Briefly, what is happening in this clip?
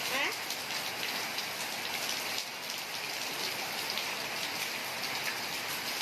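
Steady rain falling on a wet concrete yard and trees, an even hiss.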